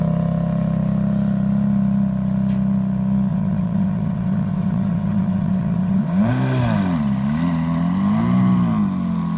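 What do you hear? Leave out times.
Ferrari F430's V8 idling steadily through its twin pairs of exhaust tips just after start-up.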